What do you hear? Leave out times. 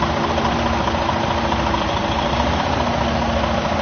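Semi-truck's diesel engine running at low revs while it reverses slowly, a steady hum that fades gradually as the truck backs away.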